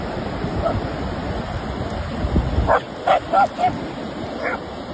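A dog barking in short yips, about four in quick succession around three seconds in and one more a little later, over a steady hiss of wind and surf.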